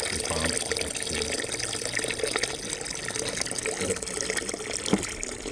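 Pumped wort pouring from the recirculation return into a BIAB mash kettle: a steady splashing of liquid falling onto the foaming mash surface.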